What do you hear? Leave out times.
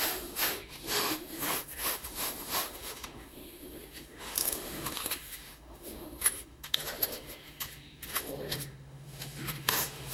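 A grooming brush stroked repeatedly through an American Akita's thick double coat, pulling out loose undercoat.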